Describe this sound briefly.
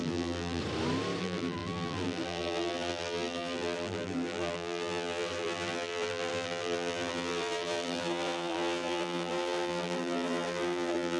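Engine of a lifted 1971 Ford mega truck at full throttle pulling a weight sled. The pitch swings up and down a few times.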